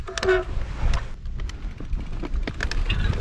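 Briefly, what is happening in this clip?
Wind rumbling on the microphone of a bike ride on a rough trail, with scattered clicks and rattles from the bike and a couple of brief squeaks.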